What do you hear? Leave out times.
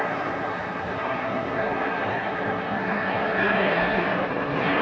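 Jet airliner taking off, its engine noise growing steadily louder as it draws closer.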